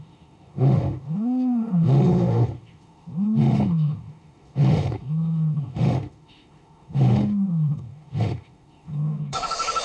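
A large animal calling in a rhythmic series of deep grunts and moaning roars, about one a second, some rising and falling in pitch.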